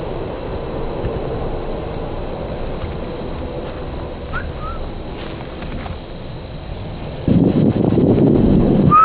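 Steady high trilling chorus of night insects such as crickets. About seven seconds in, loud rustling and buffeting noise comes in, and a short rising whistle-like chirp sounds near the end.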